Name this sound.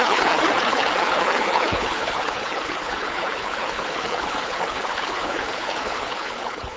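running water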